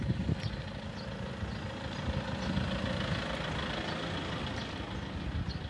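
Wind buffeting the microphone and road rumble from a bicycle rolling along a paved street, an uneven low rumble with a few light ticks and rattles.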